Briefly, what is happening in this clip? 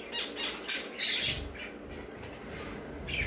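Pet budgerigars chirping and squawking in a run of short, sharp, rapid calls with quick pitch sweeps.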